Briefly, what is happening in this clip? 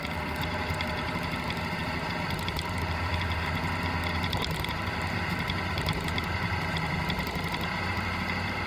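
Car engine running at a steady, gentle speed while driving, a constant hum with a faint steady whine above it and a few brief clicks.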